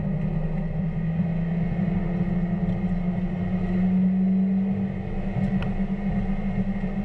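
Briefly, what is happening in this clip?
1999 Mazda Miata's 1.8-litre four-cylinder engine running hard on a racetrack lap. Its pitch rises and falls several times as the car accelerates and lifts or shifts.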